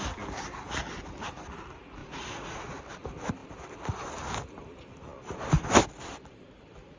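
Close rustling, rubbing and scraping, with a few sharp knocks, loudest at the start and again about five and a half seconds in, then fading out.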